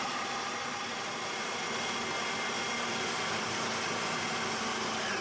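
Countertop food processor motor running steadily, blending a salmon, bread and cream mixture into a mousse.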